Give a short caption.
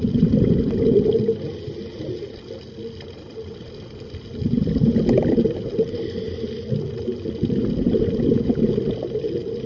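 Scuba regulator breathing heard underwater.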